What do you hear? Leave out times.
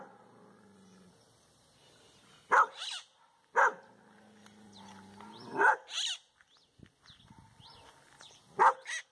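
A maritaca parakeet imitating a dog's bark.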